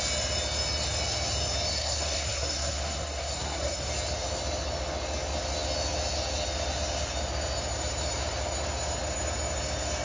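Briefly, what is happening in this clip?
BNSF intermodal freight train rolling by with a steady, unbroken rumble, with thin high-pitched tones held steady above it.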